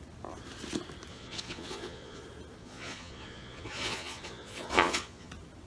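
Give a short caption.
Paper rustling as a hardcover book is opened and its pages are turned: several short, faint rustles, the loudest one late on.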